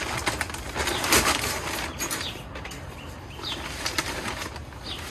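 Brown paper leaf bag rustling and crinkling as a wire cage trap is worked down inside it, with light rattles of the trap's wire mesh. A few short bird chirps sound in the background in the second half.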